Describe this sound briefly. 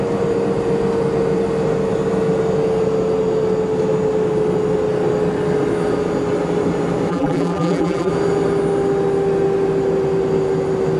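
Aérospatiale Gazelle helicopter's Astazou turboshaft and rotor running down on the ground after landing. A steady whine sinks slowly in pitch.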